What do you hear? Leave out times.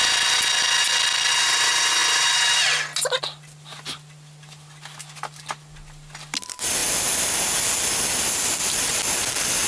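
Deckel FP1 milling machine with a 10 mm end mill cutting copper plate.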